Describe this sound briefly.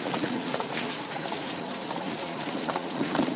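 High-speed electric mobility scooter driving over an off-road forest trail: a steady motor-and-drivetrain hum with frequent crackles and snaps as the tyres roll over leaves, pine needles and twigs.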